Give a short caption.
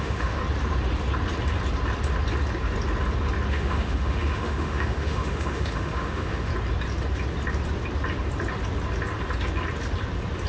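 Light rain falling, heard as a soft steady hiss with many small, irregular drop ticks, over a faint low hum.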